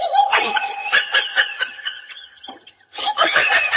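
Laughter in short repeated bursts, breaking off briefly about three seconds in before starting again.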